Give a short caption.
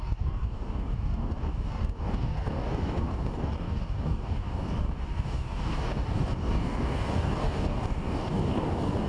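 Steady rush of wind on the microphone over the rumble of longboard wheels rolling on asphalt at speed.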